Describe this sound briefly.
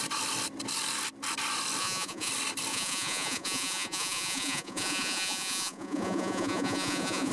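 A bowl gouge cutting the inside of a wooden bowl spinning on a Record Power lathe: a steady rushing scrape of shavings coming off, with the lathe's motor humming underneath.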